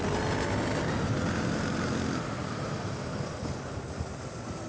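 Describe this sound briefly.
Wind rushing past an electric motorcycle riding at about 50 km/h, mixed with the low engine hum of a bus being overtaken alongside.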